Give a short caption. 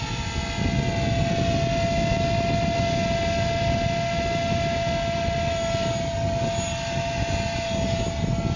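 Blade 300 CFX electric RC helicopter in flight.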